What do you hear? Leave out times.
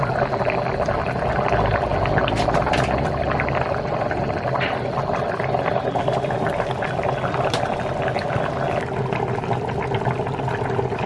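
Thick curry boiling hard in a large open metal pot, a steady bubbling with many small pops as it reduces.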